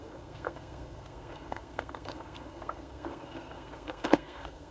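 Paper and cardboard packaging being handled and pulled open: scattered crackles and rustles, with one sharp knock about four seconds in.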